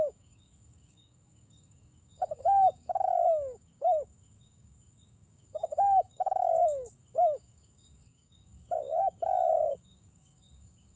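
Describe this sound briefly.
Spotted dove cooing: eight phrases of two or three coos.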